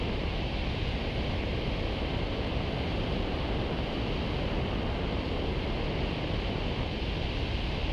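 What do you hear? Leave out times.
Loud, steady rush of airflow over a camera mounted on the wing of a Fox aerobatic glider in flight, buffeting the microphone.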